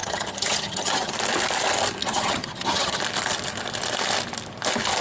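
Hands rummaging through a box of electrolytic capacitors: rustling with many small irregular clicks as parts are shifted about.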